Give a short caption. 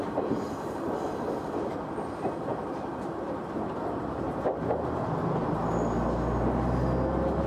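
KiHa 100 diesel railcar's engine running under the cab.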